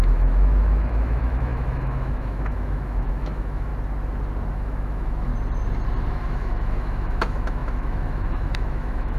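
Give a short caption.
Lorry engine idling, heard from inside the cab.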